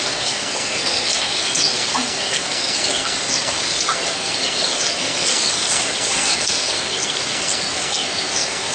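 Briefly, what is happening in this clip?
Steady rain falling, with many small songbirds chirping and singing throughout.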